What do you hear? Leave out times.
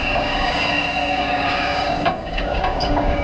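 Cat 320DL excavator running under load, its diesel engine and hydraulics giving several steady whining, squealing tones as the boom and bucket swing and dig.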